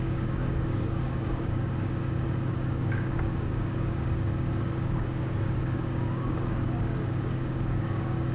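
Steady low background hum with no change in pitch or level, and a faint click about two and a half seconds in.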